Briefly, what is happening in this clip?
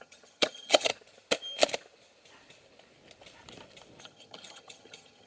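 Footsteps crunching and crackling through dry leaf litter and twigs.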